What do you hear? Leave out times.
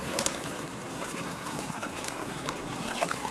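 Underwater river ambience heard through a GoPro's waterproof housing: a steady, muffled water noise with scattered sharp clicks and ticks.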